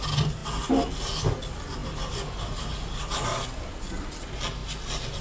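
Sandpaper rubbed by hand over the drum-shaft bushing of a top-loading washing machine, a rasping scrape in repeated, uneven strokes. The bushing is being dressed smooth before the new cruceta bearing assembly goes on.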